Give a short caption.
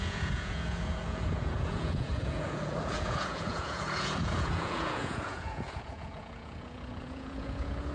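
Volvo XC70 D4 AWD's five-cylinder diesel engine accelerating.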